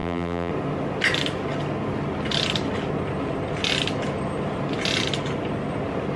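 A hand ratchet turns the centre bolt of a three-jaw puller to draw the crankshaft pulley off a Ford 5.0 Coyote V8. Short bursts of ratchet clicking come on each swing, about every second or so, with one sharp click about a second in.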